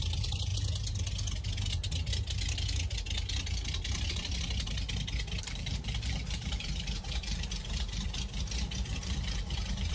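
Old Ford pickup engine idling steadily with a low rumble.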